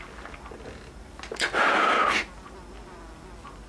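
A man crying: one short sob, under a second long, about one and a half seconds in, against a quiet room.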